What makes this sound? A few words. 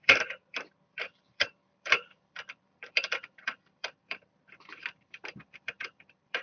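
cat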